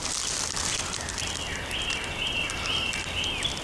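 Dry leaves and twigs crackle underfoot in short clicks during the first second or so. Then a bird repeats a short, clear, even note about two to three times a second. A steady low rumble of highway traffic runs underneath.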